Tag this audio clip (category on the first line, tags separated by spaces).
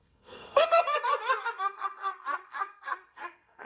Sound effects > Human sounds and actions
evil joker laugh